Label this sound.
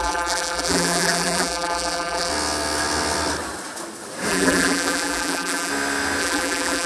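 sewing machine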